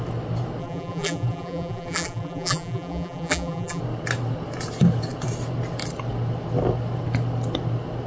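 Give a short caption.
A sheet of origami paper crackling and rustling as fingers fold and crease it, with scattered short crinkles throughout. A faint steady low hum sits beneath.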